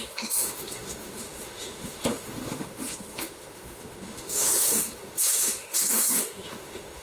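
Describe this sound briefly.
Chopsticks and a ceramic soup spoon clinking and scraping against a ceramic bowl while stirring and lifting noodles in soup.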